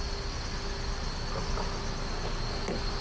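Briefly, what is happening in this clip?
A steady low rumble of background noise and microphone handling, with a few short clicks.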